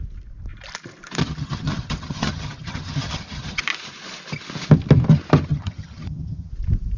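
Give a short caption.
Knocking, rattling and handling noises in a small fishing boat as a fish is brought in.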